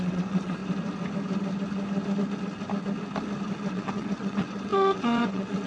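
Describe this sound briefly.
Miniature railway shunter locomotive's engine running with a steady drone from the cab.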